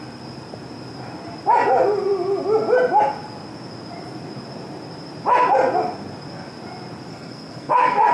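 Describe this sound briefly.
Dog barking in scattered bouts.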